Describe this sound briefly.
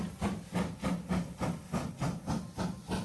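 Steam locomotive working hard under load.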